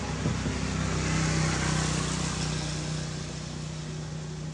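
A motor vehicle passing on the road, its engine hum swelling to a peak a second or two in and then slowly fading.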